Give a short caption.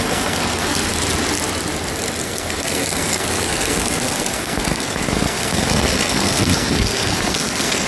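Steak sizzling on a hot plate.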